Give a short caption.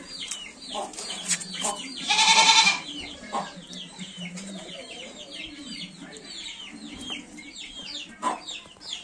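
Village yard ambience: many small birds chirping steadily, with a few louder animal calls.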